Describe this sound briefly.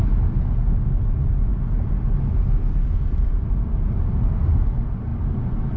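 Road and engine noise heard inside a moving car.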